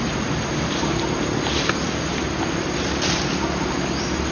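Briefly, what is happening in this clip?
Insects trilling steadily at one high pitch.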